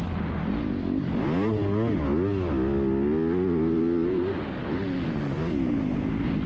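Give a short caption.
Yamaha YZ250F's 250 cc four-stroke single-cylinder engine revving hard under race throttle. Its pitch climbs and falls again and again as the rider goes on and off the gas and shifts through the gears, with two short dips in loudness.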